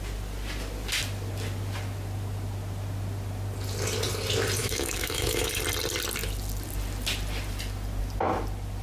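Water poured from a glass into a glass mixing bowl of flour, a splashing stream lasting about two and a half seconds. There is a light knock about half a second in and a sharper knock near the end.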